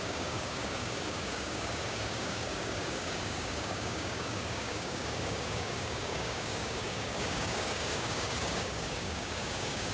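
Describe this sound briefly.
Steady rush of water from waterfalls and cascades on a mountain creek. The sound changes abruptly in level and brightness a few times as the view moves from one falls to another.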